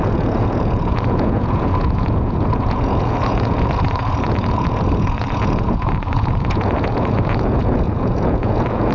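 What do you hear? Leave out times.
Wind buffeting an action camera's microphone: a steady, loud rumble and hiss with no let-up.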